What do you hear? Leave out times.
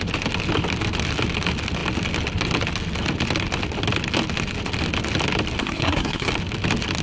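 Heavy rain pelting a moving vehicle's roof and windshield, heard from inside the cab: a dense, steady patter of sharp drop impacts, with one louder knock late on.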